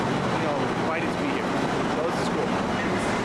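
Warehouse conveyor system running: a steady, dense mechanical rumble and rattle of rollers and belts.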